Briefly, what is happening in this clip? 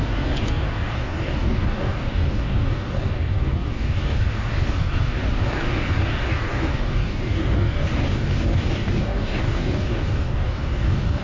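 Steady low outdoor rumble with an even hiss above it and a few faint ticks scattered through it.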